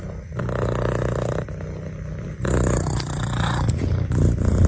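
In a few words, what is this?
cat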